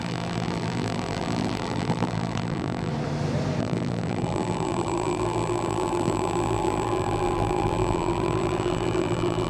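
Model hovercraft's electric fans running with a steady, jet-like whining rush. A set of higher whining tones joins about four seconds in, and one tone wavers in pitch.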